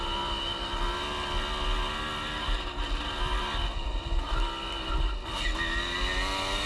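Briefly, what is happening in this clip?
Enduro dirt bike engine running hard on a trail ride, its pitch rising and falling over and over as the throttle opens and closes and the rider works through the gears.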